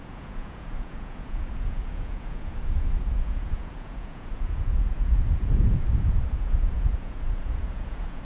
Soundscapes > Nature
Manzanita, 03/2025, windy beach day
A short clip of a windy beach day.
beach, daytime, kids, manzanita, oregon, waves, wind